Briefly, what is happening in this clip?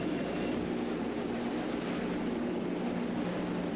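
Dozens of Bitmain Antminer S19 miners running together, their cooling fans making a loud, steady whir with a constant hum underneath.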